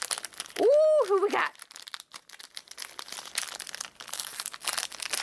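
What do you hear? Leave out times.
Packaging of a blind mystery bag crinkling and crackling as it is torn open and handled by hand.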